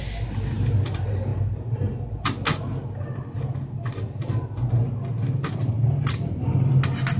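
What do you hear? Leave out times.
Irregular clicks and taps of a screwdriver and screws against a monitor's metal chassis and power board as screws are taken out, over a low steady hum.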